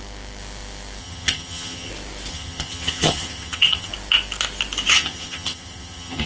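A handful of light, scattered clicks and taps from handling a plastic liquid-glue bottle: its green cap is pushed back on and the bottle is set aside.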